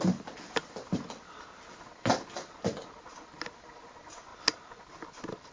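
Camera handling and movement noise: about eight soft knocks and clicks at irregular times, with the sharpest click about four and a half seconds in.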